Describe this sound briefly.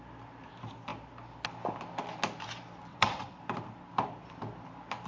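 Small clicks and taps from handling a smart thermostat's base and wiring during installation.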